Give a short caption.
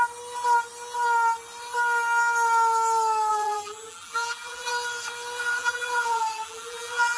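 A high-speed rotary power tool running steadily with a grinding hiss.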